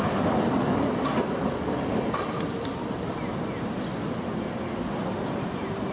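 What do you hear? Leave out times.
Iyo Railway streetcars running on street track: a tram pulling away with its motor and steel wheels sounding on the rails, mixed with road traffic.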